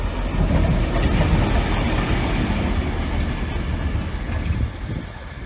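A DBR-class diesel-electric locomotive running light past at close range: engine rumble and wheel noise on the rails. It grows loud about half a second in, then fades near the end as the locomotive draws away.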